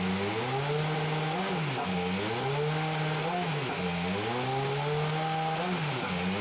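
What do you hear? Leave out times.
Super Formula Dallara SF14's Toyota 2.0-litre turbocharged four-cylinder engine during its warm-up. It idles steadily.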